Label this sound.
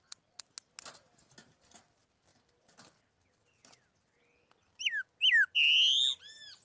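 saltator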